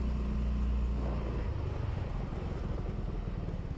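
Small automatic motor scooter's engine running as it rides along, a steady low drone that gives way to a choppier beat about one and a half seconds in.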